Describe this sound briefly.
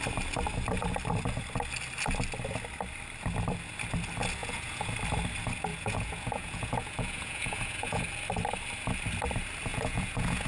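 BMW adventure motorcycle's engine running at low speed on a rough dirt track, with frequent sharp knocks and rattles as the bike bounces over rocks.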